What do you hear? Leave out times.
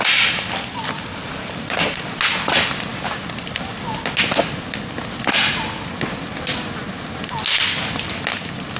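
Campfire of wood and green bamboo tubes crackling and popping, with irregular sharp cracks, a few loud ones trailed by a brief hiss.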